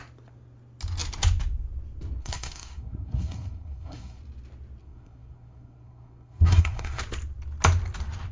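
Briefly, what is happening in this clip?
Small metal screws clinking onto a desk and a plastic keyboard case being handled and set down: a string of sharp clicks and knocks.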